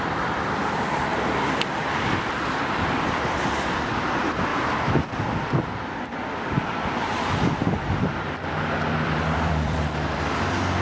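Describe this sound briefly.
Steady road traffic passing on the bridge.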